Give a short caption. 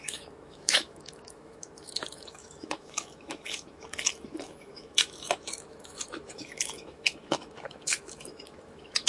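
Close-miked, wet chewing and biting by a person eating chicken curry and rice with his hand, with many quick lip smacks and mouth clicks at an irregular pace.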